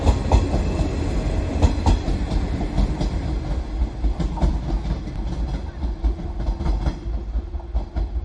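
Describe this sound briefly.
Electric train moving along the track, its wheels clicking over rail joints over a steady rumble, with a motor whine that rises slowly in pitch as it gathers speed.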